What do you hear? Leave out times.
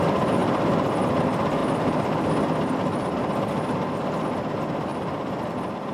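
Single face-milling head of a 1964 TOS Kuřim portal universal milling machine cutting steel: a steady, dense noise of the cutter working through the metal.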